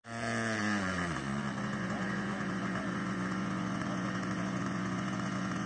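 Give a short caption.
Small engine of a radio-controlled flying lawnmower model running loud and steady.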